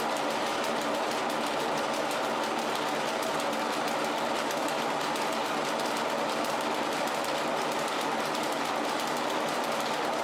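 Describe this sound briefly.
Dense, steady clatter of many Lancashire cotton power looms weaving at once, the rapid clacks of their shuttles and picking sticks overlapping into one continuous din.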